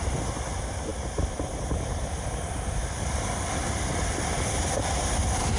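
Wind rumbling on the microphone over the wash of ocean surf on a sandy beach; the hiss of a wave running up the sand swells near the end.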